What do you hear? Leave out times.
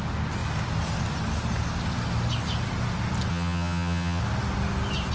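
Outdoor ambience: a small bird chirping repeatedly in short high chirps over a steady low rumble.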